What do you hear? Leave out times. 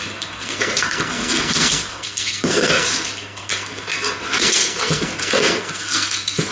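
Cardboard box being cut and opened by hand: a blade scraping through the packing tape and the cardboard flaps crackling and rustling, in a dense run of irregular scrapes and clicks.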